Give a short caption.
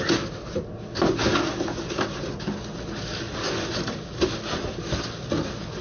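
Cardboard shipping box being handled and opened.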